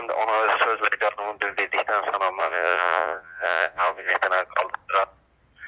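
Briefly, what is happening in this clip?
A man speaking Azerbaijani over a telephone line, the voice thin and narrow in range.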